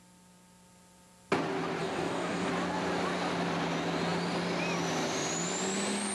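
A low hum for about two seconds, then a sudden cut to a super stock pulling tractor's turbocharged diesel running loud under load. From about four seconds in, a high whine climbs steadily as its turbochargers spool up.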